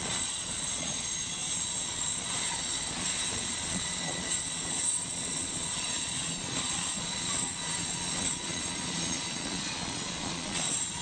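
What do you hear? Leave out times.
Steel coal hopper cars of a CSX freight train rolling past on steel wheels, a continuous rumble with steady high-pitched wheel squeal against the rails and an occasional clack.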